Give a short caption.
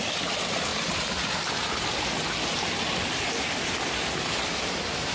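Steady rush of flowing water from a stream.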